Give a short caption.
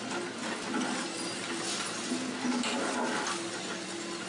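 Doosan crawler excavator running steadily while it breaks up brick and concrete walls, with scattered knocks and crunches of falling debris.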